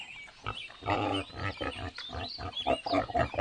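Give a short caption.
A water frog croaking in a series of short calls.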